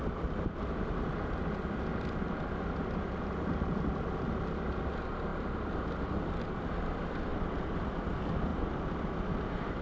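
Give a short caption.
Honda scooter's engine running steadily while riding.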